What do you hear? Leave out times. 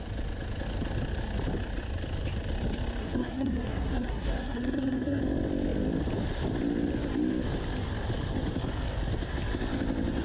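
Dirt bike engine running on a trail ride, its pitch rising and falling as the throttle opens and closes, heard close from the bike.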